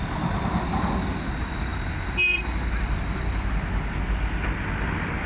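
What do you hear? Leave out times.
Trucks and a bus running as they roll off a ferry down its steel ramp. One vehicle's brakes give a long, high squeal that holds steady.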